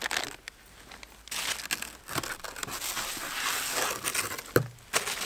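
Plastic bubble wrap crinkling and rustling against a cardboard box as a wrapped knife is lifted out, with a sharp knock about four and a half seconds in.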